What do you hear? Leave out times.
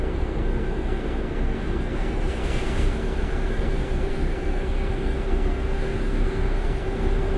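Onboard running sound of a JR Hokkaido KiHa 183 series diesel railcar: its DML30HSI V12 diesel engine is under power with a steady drone over the wheel and rail noise.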